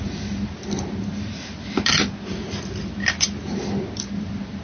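Lock-picking tools clicking and tapping against a Ruko 600 lock cylinder clamped in a vise as a pick is taken up and set into the keyway. About six sharp metallic clicks, the loudest about two seconds in.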